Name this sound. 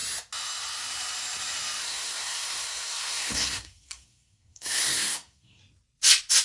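cordless drill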